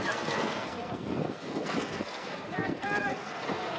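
Wind rushing over the microphone, with players and spectators shouting briefly a couple of times.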